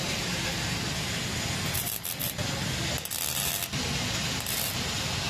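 Stick-welding arc crackling and sizzling steadily as a motorcycle main stand is welded, with a few louder, hissier stretches in the middle.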